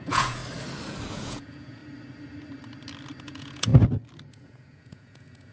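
A match struck and flaring with a hiss for about a second, then a gas ring burner lit from it, catching with a sudden low whoomp about four seconds in.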